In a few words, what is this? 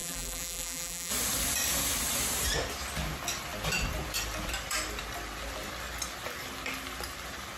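spoon and bowl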